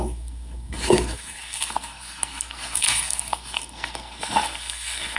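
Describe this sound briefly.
Close-up ASMR crunching and chewing of a mouthful of crisp food, with many short sharp crackles.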